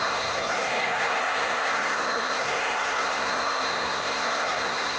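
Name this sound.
hair dryer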